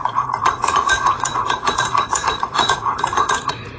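Metal spoon stirring broth in a glass measuring cup: quick, steady clinks of the spoon against the glass that stop just before the end.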